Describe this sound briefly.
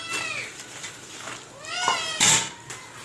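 A cat meowing several times.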